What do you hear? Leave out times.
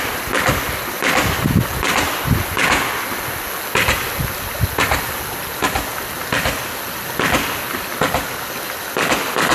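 Fireworks going off.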